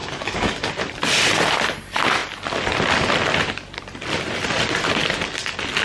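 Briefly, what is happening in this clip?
Foil balloon crinkling and rustling as it is filled from a disposable helium tank, the gas hissing through the valve in several uneven bursts.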